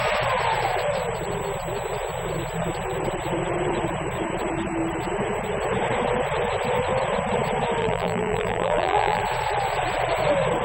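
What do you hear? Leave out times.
Hurricane-force wind: a steady rushing noise with a howling whistle that slowly rises and falls in pitch.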